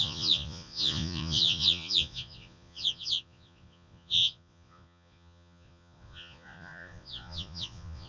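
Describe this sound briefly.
Young chickens peeping: quick runs of short, high, falling calls.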